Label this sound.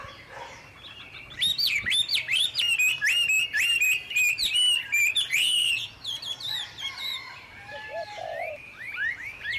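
bird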